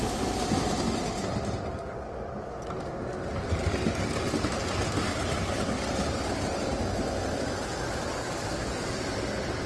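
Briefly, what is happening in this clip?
Lionel O-gauge model trains running on three-rail tinplate track.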